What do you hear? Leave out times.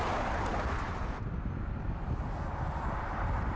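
Volkswagen Tayron SUV driving along the road, a steady wash of tyre and engine noise with wind rumbling on the microphone.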